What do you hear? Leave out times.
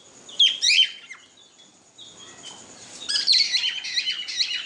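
Cockatiels calling in repeated bursts of rapid, high chirping notes.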